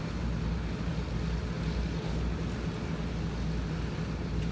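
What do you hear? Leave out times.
Radial piston engines of WWII four-engine bombers running at a steady idle, a deep even drone with no change in pitch or level.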